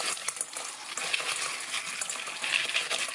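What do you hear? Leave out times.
Crumbed fried dill pickle spears being tossed by hand in a metal mixing bowl to coat them in seasoning.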